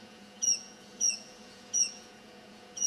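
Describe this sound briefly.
Newly hatched Japanese quail chicks peeping.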